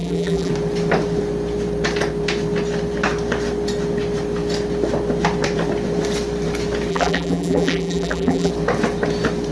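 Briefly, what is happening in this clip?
Plastic dog food bag crinkling with scattered small clicks and ticks as a small dog noses around inside it.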